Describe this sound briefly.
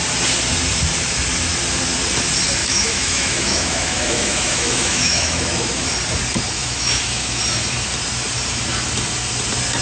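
Machine-shop ambience: a steady hum and hiss of running machinery.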